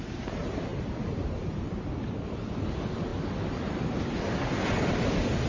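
Surf washing onto a sandy beach, swelling to its loudest about four and a half seconds in and falling away just before the end, with wind buffeting the microphone.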